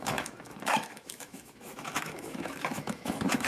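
Cardboard laptop box being worked open by hand: scrapes, rustles and a few short knocks as the carry-handle tab and lid flap are pulled free. The loudest knock comes about half a second in.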